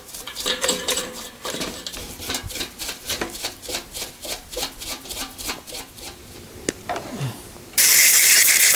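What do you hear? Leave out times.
A stiff brush scrubbing an electric motor's rotor in a pan of thinner, in quick repeated strokes.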